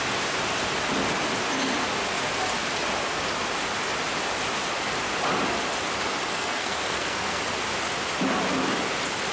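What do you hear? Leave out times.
Heavy rain pouring steadily, a dense even hiss, with a few short louder bumps along the way.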